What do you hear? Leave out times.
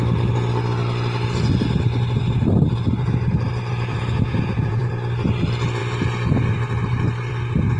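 Rice combine harvester's engine running steadily at a constant pitch, a low even hum with overtones.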